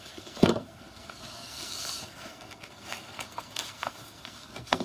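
Handling of thin decoupage paper on a worktable: a sharp tap about half a second in, then soft rustling and a few light taps while a water pen is run along the paper to mark a line for tearing.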